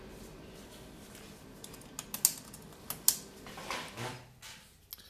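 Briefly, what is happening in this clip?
Steady machine fan noise dying away slowly after being switched off, with a few sharp clicks as a small steel dog tag is handled on a card.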